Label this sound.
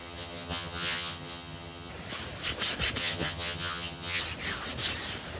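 scratching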